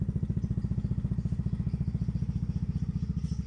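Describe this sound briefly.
Yamaha Nouvo Z's single-cylinder four-stroke engine idling steadily with an even, rapid pulse through an aftermarket R9 Misano slip-on silencer. The exhaust note is bassy and not too noisy.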